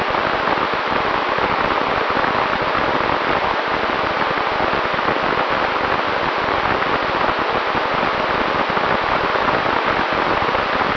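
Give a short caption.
Steady, loud rush of air over the onboard camera of an RC flying wing in flight, mixed with the noise of its Sunnysky 2212 brushless motor and APC 7x5 propeller, which adds a faint steady whine.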